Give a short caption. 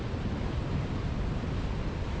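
Fast mountain river rushing over boulders and rapids: loud, steady whitewater noise.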